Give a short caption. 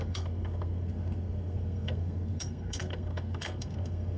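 Irregular light metallic clicks and ticks from a combination wrench working the saddle clamp nuts tight on a bicycle seat post, over a steady low hum.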